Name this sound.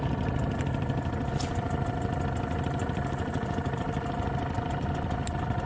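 boat engine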